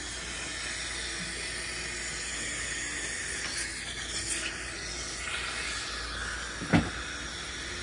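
Dental suction hissing steadily in the patient's mouth during a tooth extraction, with one short sharp click, such as a metal instrument tapping, about six and a half seconds in.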